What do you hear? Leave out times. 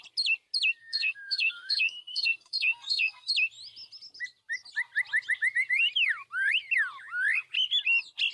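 White-rumped shama singing.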